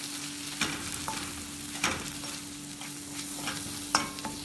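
Steel spoon stirring and scraping spice powders through a tomato masala in a stainless-steel kadai over a low flame, with a light sizzle of ghee. The spoon clinks sharply against the pan a few times. The spices are being sautéed until their raw smell cooks off. A steady low hum runs underneath.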